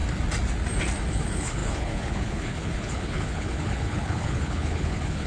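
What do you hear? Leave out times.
Steady rumble of a moving ambulance heard from inside its patient compartment: engine and road noise.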